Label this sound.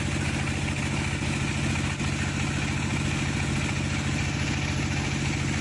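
sawmill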